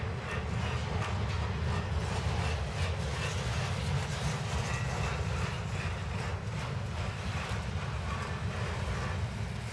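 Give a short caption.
Intermodal freight train's flat cars, loaded with highway trailers and containers, rolling past: a loud, steady rumble and clatter of steel wheels on rail.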